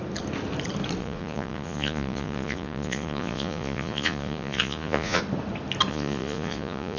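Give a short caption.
Close-miked eating of curd-topped raj kachori with sev: wet chewing and biting, broken by scattered sharp crunches and clicks.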